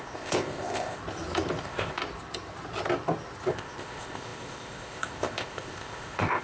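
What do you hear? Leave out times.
Singer Heavy Duty 4432 sewing machine worked slowly by a hand crank, stitching through a leather strap.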